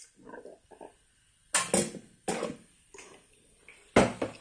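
A few sharp knocks and clatters of hard objects being handled, in quick succession about two seconds in and again, loudest, near the end.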